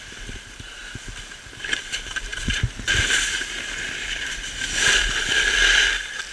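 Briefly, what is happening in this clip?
Snowboard sliding and scraping over snow, with a few knocks and bumps from the ride.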